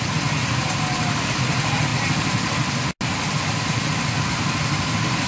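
Gasoline go-kart engines idling steadily, several karts running together while lined up in the pit lane. The sound cuts out for an instant about three seconds in.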